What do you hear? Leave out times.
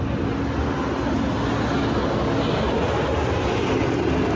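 A steady low engine rumble with a faint hum that grows gradually louder.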